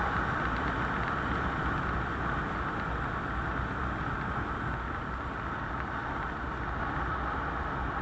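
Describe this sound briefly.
Wind rushing over a helmet-mounted camera's microphone as a skydiver flies a parachute canopy down on final approach.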